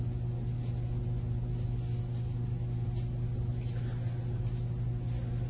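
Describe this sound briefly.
Steady low electrical hum with an even hiss: the room tone of the recording.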